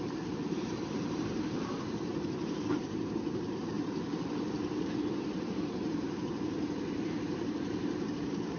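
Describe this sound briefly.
JCB 3DX backhoe loader's diesel engine running steadily under load as the backhoe arm works.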